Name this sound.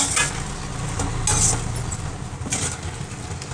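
stirring spatula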